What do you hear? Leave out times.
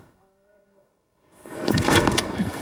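Tennis ball and racket on an indoor hard court during a slice-serve demonstration: a few sharp pops from the ball being bounced and struck, each echoing in the hall.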